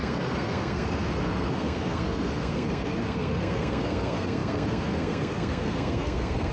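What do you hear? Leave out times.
Steady rushing of a flood-swollen creek, brown whitewater churning over its bed after heavy rain.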